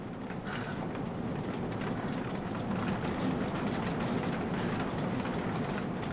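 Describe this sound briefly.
Rain falling steadily on a car's roof and windows, heard from inside the car.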